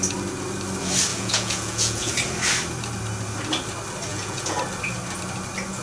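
Enamel kettle heating on a lit gas burner: a steady low hum with a watery rush and scattered sharp ticks and crackles.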